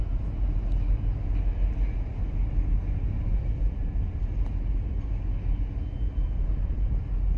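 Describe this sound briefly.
Steady low rumble of wind buffeting the microphone and water washing past, from a boat under way on choppy water.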